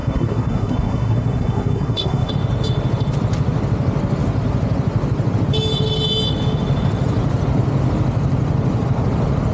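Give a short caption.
Motorcycle engines running steadily in city traffic, heard from a camera mounted on one of the bikes.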